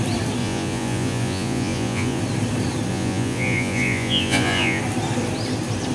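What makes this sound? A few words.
frying food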